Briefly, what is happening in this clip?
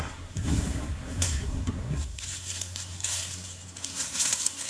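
Hands handling computer parts and packaging.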